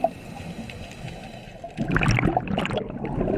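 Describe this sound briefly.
Scuba diver breathing through a regulator underwater.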